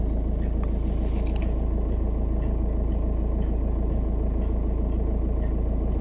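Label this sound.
car engine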